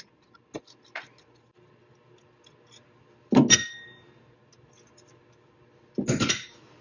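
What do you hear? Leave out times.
Light metal clicks and taps of a wrench working a 10 mm bolt on the power steering high-pressure line mount.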